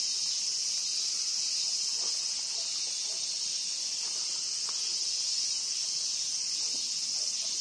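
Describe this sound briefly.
Chorus of summer insects: a steady, high-pitched shrill that holds without a break.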